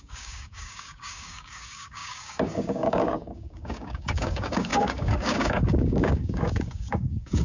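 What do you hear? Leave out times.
Hands rubbing and rustling packaging: a small boxed part.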